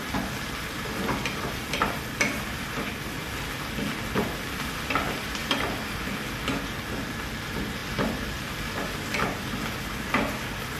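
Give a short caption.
Wooden spatula scraping and knocking against a frying pan as chopped tomato, cucumber and onion are stirred, over a steady sizzle of frying.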